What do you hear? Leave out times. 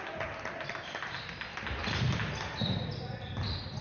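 A basketball being dribbled and bouncing on a hardwood gym floor during a game, with players' and spectators' voices echoing in a large hall.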